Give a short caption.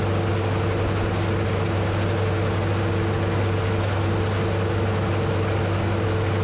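Massey Ferguson 31 combine harvester running steadily while harvesting oats: its engine and threshing machinery make a constant low hum with steady higher tones over dense mechanical noise.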